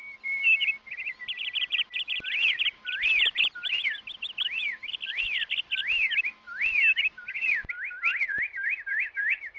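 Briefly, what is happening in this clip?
Songbird birdsong.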